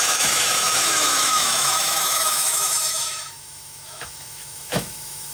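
Festool Kapex mitre saw's blade winding down after a crosscut, a falling whine under the steady rush of the dust extractor, which cuts off suddenly a little past halfway. Then a light click and a sharper knock.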